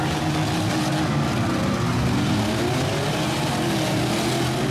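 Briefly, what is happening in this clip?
Several demolition-derby truck, van and SUV engines revving together, their overlapping pitches rising and falling.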